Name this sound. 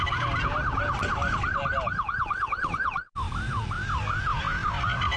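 siren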